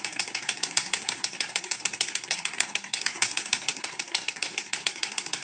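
Leather speed bag being punched continuously, rattling against its wooden rebound platform in a fast, even drumming of many strikes a second.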